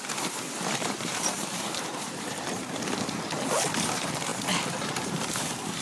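Dog sled running over packed snow behind a team of huskies: a steady scraping rustle of the runners on the snow, with small crunches and clicks.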